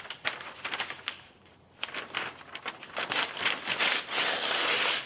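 A large sheet of paper rustling and crinkling as it is handled and folded, with dense irregular crackling that is loudest near the end.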